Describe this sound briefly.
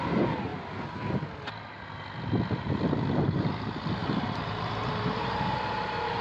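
Kubota farm tractor's diesel engine running under load while pushing a pile of uprooted brush and roots. A high whine wavers up and down in pitch over the engine, and branches crackle and snap as the brush is shoved along.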